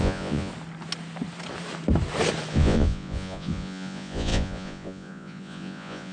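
Irregular knocks and thumps of boots and gear on a bass boat's fiberglass deck as an angler fights a hooked fish, the loudest cluster about two seconds in, over a steady low hum.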